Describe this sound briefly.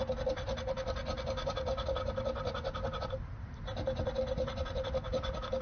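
Metal scratcher coin scraping the coating off a lottery scratch-off ticket in quick, rapid strokes.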